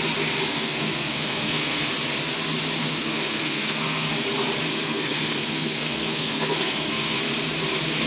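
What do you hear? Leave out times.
A shower running steadily, water spraying and splashing in a continuous even hiss.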